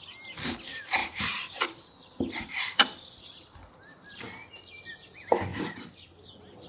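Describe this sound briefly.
Chef's knife slicing raw beef on a wooden cutting board, the blade knocking on the board at irregular intervals, with birds chirping faintly in the background.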